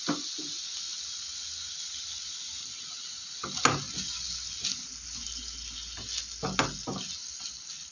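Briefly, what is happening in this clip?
Shrimp sizzling in a nonstick frying pan, a steady hiss, with a plastic spatula knocking and scraping against the pan several times as it is stirred.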